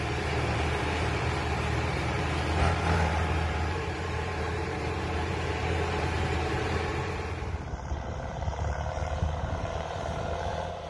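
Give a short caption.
David Brown 1290 tractor's four-cylinder diesel engine labouring under heavy load as it hauls a low loader with a 13-tonne excavator, a train weight of close to 20 tonnes.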